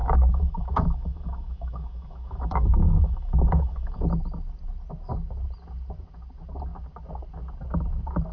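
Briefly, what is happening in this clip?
Water splashing and sloshing against a plastic sit-on-top kayak as a man climbs back aboard from the water, with irregular knocks and bumps on the hull.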